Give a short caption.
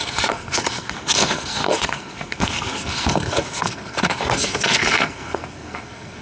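A folded paper leaflet rustling and crinkling as it is handled and turned over.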